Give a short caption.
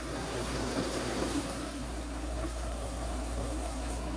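Craftsman wood lathe running steadily with a constant low hum while sandpaper is held against the spinning bloodwood pen blank.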